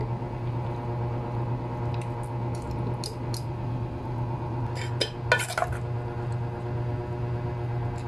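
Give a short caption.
Metal tongs and a ladle knocking and clinking against an enamelled cast-iron pot and an aluminium pot: a few scattered clinks.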